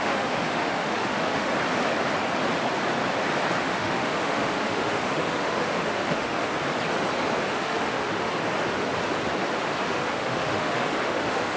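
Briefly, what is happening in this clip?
Fast-flowing river rushing steadily over rocky rapids.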